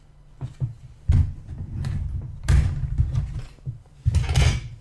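Plastic model-kit sprues being handled and set down on a cutting mat: a few sharp plastic knocks and clatters, the loudest about two and a half seconds in, then a rattling rustle near the end.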